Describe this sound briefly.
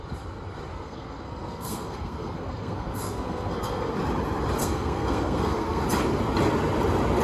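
Passenger coaches rolling slowly past at close range, their wheels clicking irregularly over the rail joints over a steady rumble.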